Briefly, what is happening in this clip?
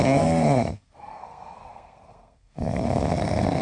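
A sleeping man snoring.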